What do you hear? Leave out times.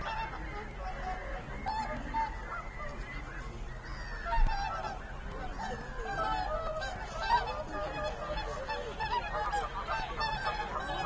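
A large flock of waterbirds calling.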